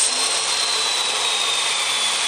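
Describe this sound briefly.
Large abrasive cut-off wheel running loud and steady while a motorcycle's third-gear pinion is pressed against its side. Four spells of harsh, high grinding hiss come as the gear's worn face is ground flat; the face had been cut away, making the third gear slip out. The machine's pitch falls slowly after each spell.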